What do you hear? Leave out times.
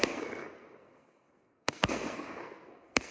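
Aerial fireworks going off in quick succession.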